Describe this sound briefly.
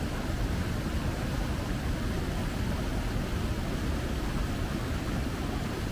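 Waterfall rushing, running high and strong: a steady roar of falling water.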